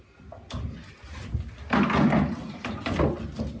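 Handling noise of test leads being changed over on a multifunction tester: plastic plugs and probes clicking and knocking against the meter's case. A single click comes under a second in, and a busier clatter, the loudest part, comes about two seconds in.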